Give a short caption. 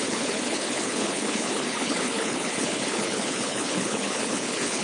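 Steady rushing of running water, even and unchanging.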